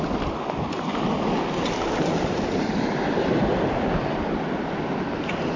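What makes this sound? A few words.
wind and surf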